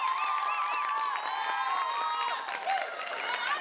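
Audience cheering and whooping: many voices shouting at once, easing slightly after about two and a half seconds.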